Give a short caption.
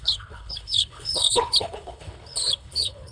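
Baby chick peeping: runs of short, high cheeps in quick succession, clustered in two stretches with a quieter gap between them, over a steady low rumble.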